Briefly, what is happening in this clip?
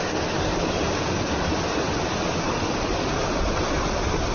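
Steady rush of water pouring over rocks in a small waterfall and shallow stream.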